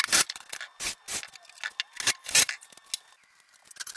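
An irregular run of short scrapes and rubs, about a dozen in four seconds, high and thin with no low end.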